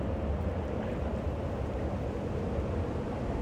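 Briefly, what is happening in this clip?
Steady outdoor background noise: an even hiss over a constant low rumble.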